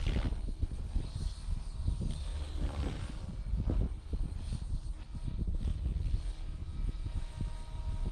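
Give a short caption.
Electric RC helicopter (Blade Fusion 480 with a 550-size stretch kit) in flight: the rotor and motor whine rises and falls in pitch as it manoeuvres. Wind rumbles on the microphone throughout.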